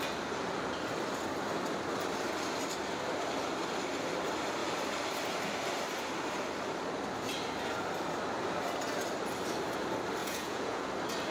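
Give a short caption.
Steady loud rushing noise, with a few light scrapes and clinks of steel shovels working burning charcoal.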